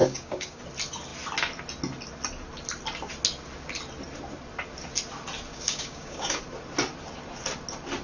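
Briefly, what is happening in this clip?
Close-miked chewing of crispy toasted garlic bread: many sharp crunchy clicks scattered throughout.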